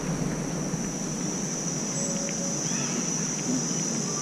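Insects in the surrounding forest chirring in a steady, high-pitched chorus.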